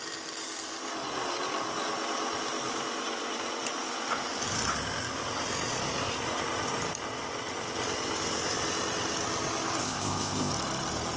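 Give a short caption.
Belt-driven wood lathe running, with a steady motor hum under the scraping rasp of a hand chisel cutting into a spinning wooden cot leg. The rasp rises and falls as the chisel is pressed in and eased off.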